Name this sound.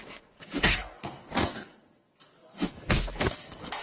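body impacts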